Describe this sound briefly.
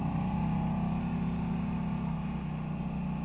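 Polaris quad's engine under throttle on a trail.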